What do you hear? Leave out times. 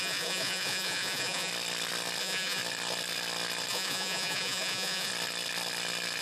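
Refrigeration vacuum pump running steadily with a constant hum, pulling a vacuum on an air conditioner's refrigerant lines.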